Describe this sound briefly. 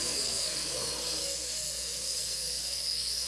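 Traxxas Alias mini quadcopter's rotors and motors whining steadily high-pitched in flight.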